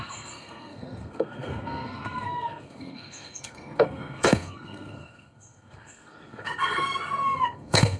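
Pneumatic brad nailer firing nails into wooden boards: two sharp shots about three and a half seconds apart, each a quick double crack, with a lighter click just before the first. Domestic fowl call faintly in the background.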